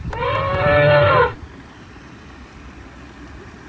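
Elephant trumpeting: one loud call of about a second shortly after the start, arching slightly in pitch and trailing off in a short, softer tail.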